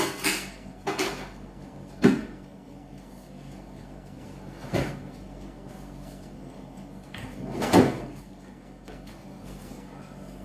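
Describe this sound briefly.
Scattered household knocks and bumps, about eight of them at irregular intervals, over a steady low hum.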